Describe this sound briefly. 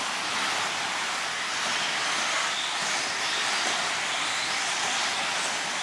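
A pack of 2wd electric RC buggies with 17.5-turn brushless motors racing together: a steady high whirring hiss of motors, gearing and tyres on the dirt.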